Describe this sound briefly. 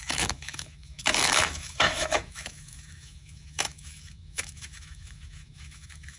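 A deck of paper playing cards being shuffled by hand: short rustling bursts of cards slipping over each other.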